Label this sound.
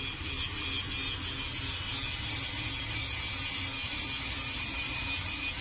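power tool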